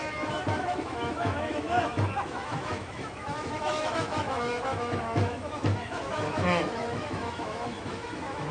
Rishikesh, India, North Indian Wedding
late afternoon, from the Nepali Restaurant rooftop
Uttarakhand, India